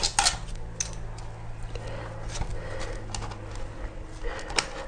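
Styrodur foam being trimmed with a handheld hot-wire cutter and handled, giving soft scratching and a few sharp clicks over a steady low hum.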